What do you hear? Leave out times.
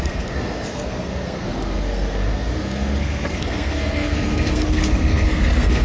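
Van driving over a cobblestone street, heard from inside the cab.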